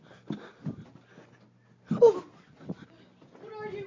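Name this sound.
child voice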